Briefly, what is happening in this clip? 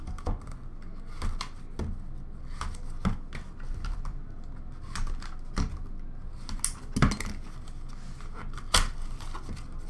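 Cardboard card box being opened and unpacked by hand: scattered rustling, tearing and sharp clicks as packaging is pulled apart and hard plastic card cases are handled and set down, over a faint steady low hum.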